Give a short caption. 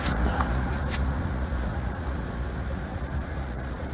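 A motor vehicle driving past on the road.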